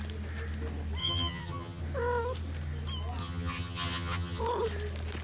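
Young kittens mewing: a few short, high-pitched cries, with lower cat calls about two seconds in and a louder one near the end, over a steady low hum.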